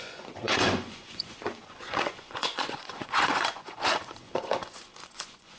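Crinkling and tearing of a chainsaw chain's packaging as the new chain is pulled out, then the loose chain rattling as it is uncoiled by hand. Irregular handling noises, loudest about half a second in.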